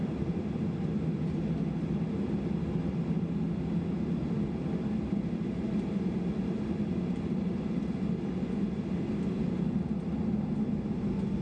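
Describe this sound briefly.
Steady cabin noise of a Boeing 737-800 heard from a window seat over the wing: its CFM56 jet engines running at low thrust as the airliner taxis onto the runway before the takeoff roll.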